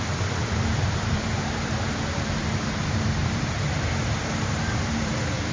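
Steady rushing of a tall indoor waterfall pouring down a rock and plant wall.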